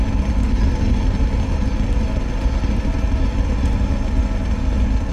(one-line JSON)
{"title": "Palackého museum, from the kitchen", "date": "2011-01-04 12:00:00", "description": "from the kitchen, teapot of the frantisek Palacky", "latitude": "50.08", "longitude": "14.42", "timezone": "Europe/Prague"}